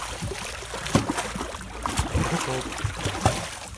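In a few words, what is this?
shark splashing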